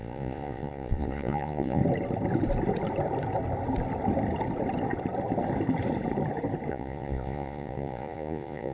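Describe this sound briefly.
Scuba divers' exhaled bubbles gurgling and rumbling underwater, heard muffled through a GoPro Hero 2's waterproof housing.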